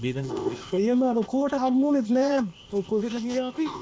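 A person's voice speaking in short phrases that the English transcript does not record, with a few short high chirps near the end.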